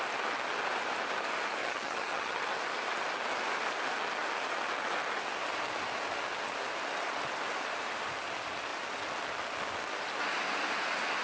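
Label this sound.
rain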